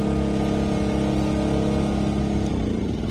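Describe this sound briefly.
Motorcycle engine running at a steady pitch.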